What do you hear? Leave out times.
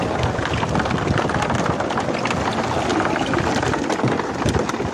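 Many freshly landed skipjack tuna thrashing on a bamboo platform and in the net, a dense, steady patter of small wet slaps and knocks.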